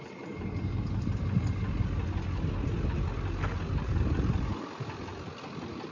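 Ford F-250 Super Duty pickup truck idling close by, a low, uneven rumble with wind buffeting the microphone. The rumble drops away suddenly a little over four seconds in.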